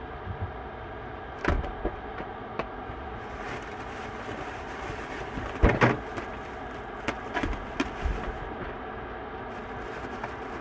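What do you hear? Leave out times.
Groceries being handled at a small fridge: plastic bags rustling, with scattered knocks and clunks of food and fridge parts.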